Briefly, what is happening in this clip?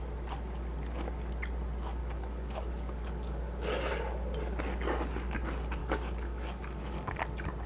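Close-up mouth sounds of a person biting and chewing juicy watermelon chunks from watermelon punch: wet crunches, smacking and slurping, with a few louder bites scattered through. A steady low hum runs underneath.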